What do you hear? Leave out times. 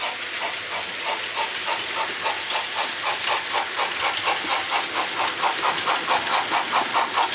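Model steam locomotive's sound unit chuffing rhythmically with a steam hiss as it hauls its coaches away.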